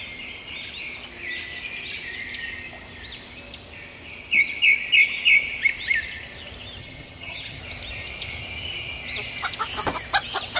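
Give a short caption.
A chicken clucking and squawking in several short runs of quick calls, over a steady high insect drone. Footsteps and rustling on dry leaf litter crackle in between.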